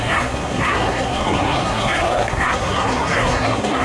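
Several puppies yipping and whining in a pen, short high cries coming about twice a second and overlapping.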